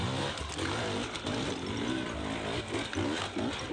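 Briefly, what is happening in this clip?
Air-cooled pit bike engines revving up and down in quick, repeated throttle blips.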